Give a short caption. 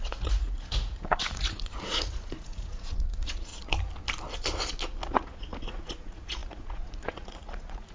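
A person biting and chewing braised pork on the bone close to the microphone.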